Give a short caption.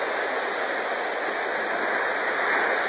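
Sea surf breaking on a shingle beach.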